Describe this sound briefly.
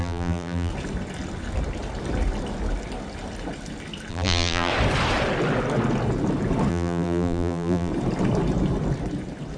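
Heavy rain.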